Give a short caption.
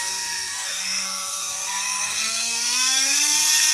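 Fein AMM 300 Plus 12 V cordless oscillating multi-tool running free, with a steady motor whine at a low speed setting.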